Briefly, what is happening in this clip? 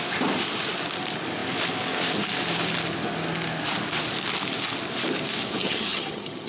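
Crisp rustling and crackling of thin, dry spring roll wrappers being peeled apart and stacked by hands in plastic gloves, with a few sharp clicks.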